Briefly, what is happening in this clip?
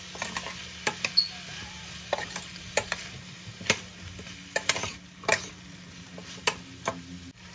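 A metal spoon stirring sliced chayote and pork in a stainless steel frying pan: irregular clinks and scrapes against the pan over a steady sizzle of sautéing.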